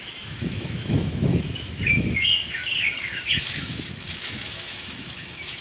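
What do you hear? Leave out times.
Small birds chirping in scattered short bursts over faint outdoor background noise.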